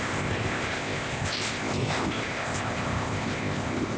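Steady low room hum, with a brief louder noise about two seconds in.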